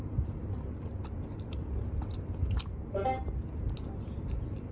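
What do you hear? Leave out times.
Close-up chewing and biting of crispy kunafa, with irregular crunchy clicks from the crisp shredded-pastry crust and soft chewing of the cheese filling, over a steady low rumble.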